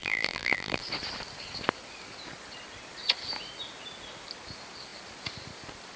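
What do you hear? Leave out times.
Small birds chirping in a garden.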